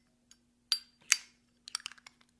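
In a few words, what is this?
lighter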